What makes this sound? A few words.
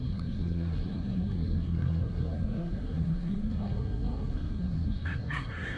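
rooster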